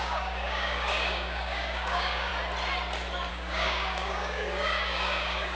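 A basketball being dribbled on a hardwood gym floor, heard as faint irregular bounces over the low murmur of the gym crowd, with a steady electrical hum underneath.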